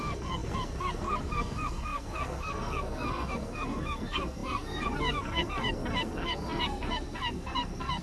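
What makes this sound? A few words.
gull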